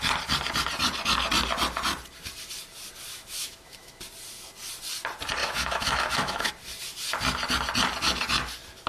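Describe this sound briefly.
Small finger plane shaving a carved wooden guitar top by hand.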